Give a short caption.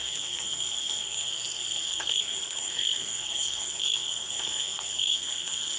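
Steady chorus of rainforest insects, a shrill drone in two high pitches.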